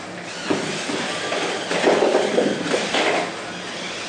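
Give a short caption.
Small electric motors of Lego combat robots whining, the pitch rising and levelling off as a spinner weapon spins up, again and again, with clusters of sharp plastic knocks and clatter from hits and the robots driving on the cardboard arena.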